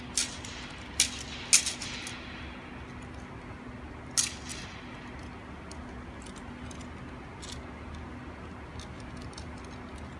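Steady low hum of the air dome's blowers, with four sharp clicks and knocks in the first half and a few faint ticks later as a long wooden staff is handled.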